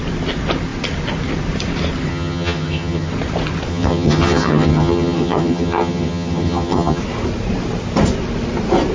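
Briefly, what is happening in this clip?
Light knocks and clicks of things being handled, over a low steady hum.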